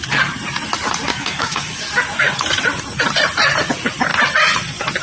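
Backyard poultry clucking while being fed: a run of short repeated clucks and calls with small clicks between them, loudest a little past three and a half seconds in.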